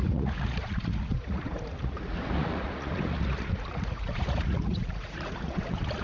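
Water sloshing and splashing close to an action camera held at the surface while swimming in the sea, an uneven churning rumble with some wind buffeting on the microphone.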